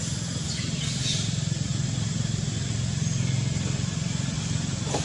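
A steady low rumble, with faint brief high sounds about half a second in and again near the end.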